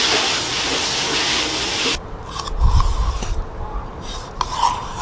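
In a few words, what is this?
kitchen knife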